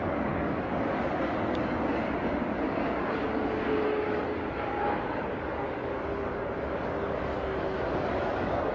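Jet engines of a Boeing 747-8F freighter (four GEnx-2B turbofans) on final approach, a steady roar with a faint whine that slowly falls in pitch as the aircraft passes.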